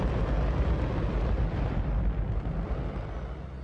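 Hydrogen–oxygen rocket engine firing on a static test stand: a continuous, very loud roar with heavy low rumble, thinning out slightly near the end.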